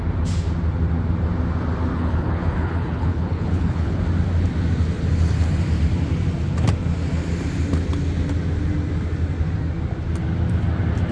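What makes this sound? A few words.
vehicle engine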